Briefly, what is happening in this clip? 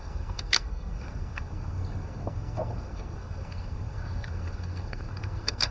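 Small crackles and clicks of adhesive fastener dots being peeled from their plastic backing sheet and pressed onto a plywood board.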